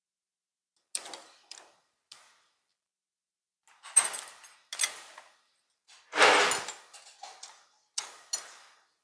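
Metal spoons and chopsticks clinking and knocking against bowls during a meal: a string of short, sharp clatters, the loudest and longest about six seconds in.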